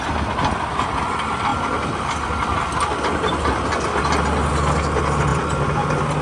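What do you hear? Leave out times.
Heavy diesel engines of road-building machinery running over a steady rumble.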